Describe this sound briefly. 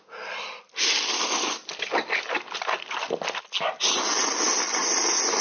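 Slurping of a mouthful of instant ramen noodles.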